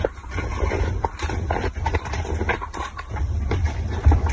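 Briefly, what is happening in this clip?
Yellow mailer envelope being worked and torn open by hand: faint, irregular crinkling, scratching and small taps.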